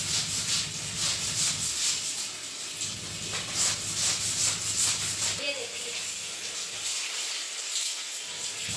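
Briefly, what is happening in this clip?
Hands scrubbing a soapy white garment against a wet tiled floor.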